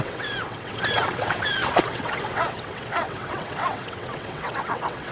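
Gulls calling repeatedly over the steady rush of river water, the calls loudest in the first two seconds and fainter after. One sharp click about two seconds in.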